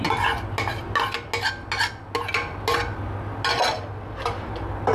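Quick, irregular clinks and scrapes of a utensil against a bowl and a metal pan as beaten egg is poured into the pan and swirled around to spread it thin, over a steady low hum.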